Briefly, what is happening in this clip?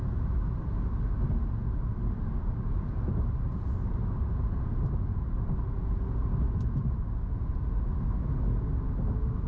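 Steady road noise inside a car at freeway speed: a low rumble of tyres and engine with a few faint clicks.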